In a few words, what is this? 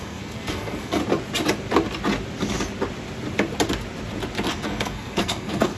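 plastic scraping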